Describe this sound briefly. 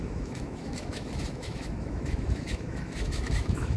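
A cat crunching dry kibble from a plate: a few faint, scattered crunches over a low steady rumble.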